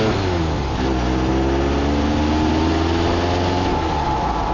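1600cc air-cooled VW flat-four engine of a dune buggy pulling under way. Its pitch drops sharply just after the start, as at an upshift, then climbs steadily for about three seconds before levelling off near the end.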